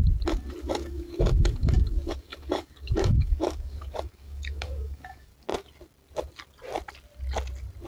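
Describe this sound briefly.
Close-up chewing and crunching of raw round green eggplant and rice.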